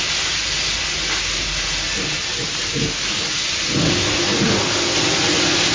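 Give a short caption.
A steady hiss of background noise.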